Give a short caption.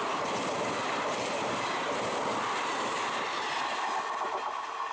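Express train's ICF passenger coaches running past close by at high speed: a loud rush with the wheels clattering over the rail joints.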